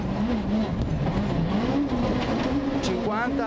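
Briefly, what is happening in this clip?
Rally car engine heard from inside the cockpit while driving a gravel stage. The revs rise and fall several times in quick succession.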